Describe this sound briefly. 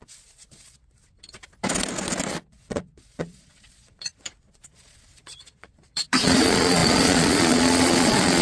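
Angle grinder spinning a large steel shrinking disc against the stretched sheet-steel fender, run in bursts.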